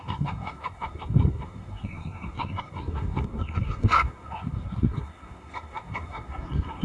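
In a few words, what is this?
waterfowl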